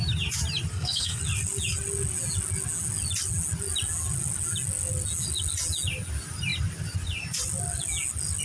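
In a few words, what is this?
rooster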